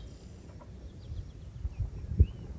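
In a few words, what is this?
cutlery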